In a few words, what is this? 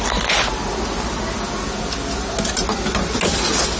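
rooster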